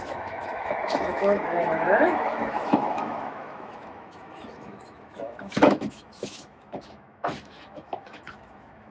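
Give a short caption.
A dog brush and other small items being set into a woven basket.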